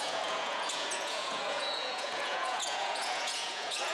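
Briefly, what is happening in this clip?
Indoor basketball game: sneakers squeaking on the hardwood court, the ball bouncing, and voices from players and spectators echoing through the gym.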